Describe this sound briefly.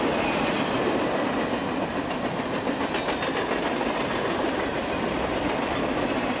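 Freight cars (covered hoppers and gondolas) rolling past close by: a steady roar of steel wheels on rail with the clickety-clack of wheels over rail joints.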